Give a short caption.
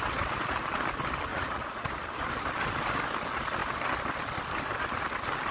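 Yamaha Lander 250 motorcycle riding at speed in traffic: its single-cylinder engine running under a steady rush of wind noise on the onboard microphone.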